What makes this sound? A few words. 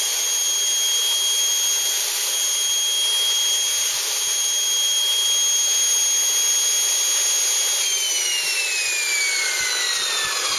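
table saw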